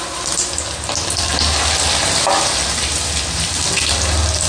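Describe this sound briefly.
Batter-coated chicken pakoras deep-frying in hot oil in an aluminium kadai: a steady sizzle with crackling and a few louder pops, starting suddenly as the pieces go into the oil.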